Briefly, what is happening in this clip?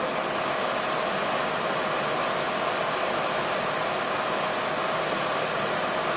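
Steady background hiss with a faint, unchanging hum, and no distinct sounds standing out.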